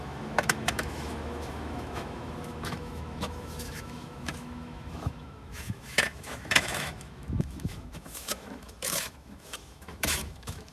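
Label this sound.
trowel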